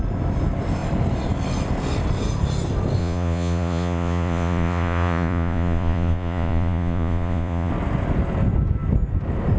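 Riding noise on a motor scooter under way: heavy wind rumble on the microphone over engine and road noise, starting abruptly.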